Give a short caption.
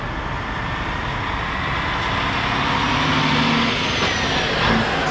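Tractor engines running steadily in a convoy, with horns sounding over them.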